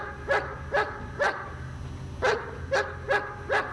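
A dog barking in sharp, regular barks, about two a second, with a pause of about a second in the middle.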